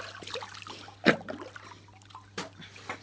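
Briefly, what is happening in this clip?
Pool water splashing as a cattle dog swims.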